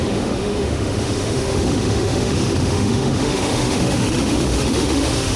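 Water jets of an automatic car wash spraying against the car's body and windows, heard from inside the cabin as a loud, steady rushing that turns hissier about a second in.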